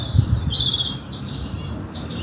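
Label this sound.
canary hybrid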